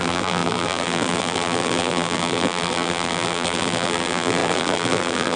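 Steady rushing wind noise on the microphone, growing a little louder and brighter about half a second in.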